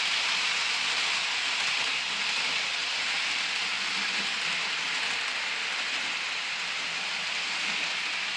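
HO scale model freight train rolling along the track: a steady rushing rattle of its wheels on the rails, growing slightly quieter as the cars and caboose go by.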